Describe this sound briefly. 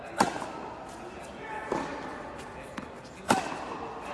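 Tennis ball struck by rackets in a hard-court practice rally.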